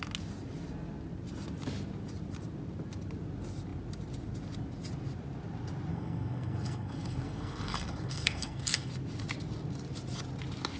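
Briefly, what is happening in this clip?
Origami paper being folded and creased by hand.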